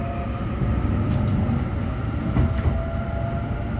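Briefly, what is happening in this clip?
E531-series electric train's traction motors and inverter starting it from a stop and accelerating, heard from inside a motor car.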